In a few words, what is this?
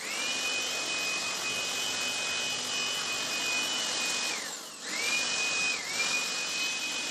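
air blower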